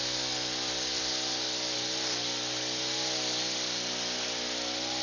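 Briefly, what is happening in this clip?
Honda four-stroke string trimmer running at a steady high speed, its line cutting grass along a lawn edge with a hiss over the engine note.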